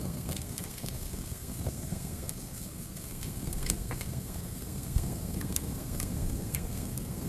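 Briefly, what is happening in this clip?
Fireplace fire burning: a steady low rumble of flames with scattered crackles and pops.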